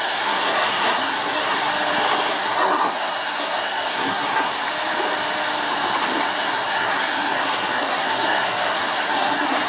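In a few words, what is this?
dredger engine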